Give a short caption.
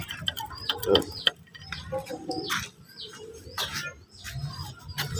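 Birds chirping in short calls, with scattered sharp clicks and light knocks.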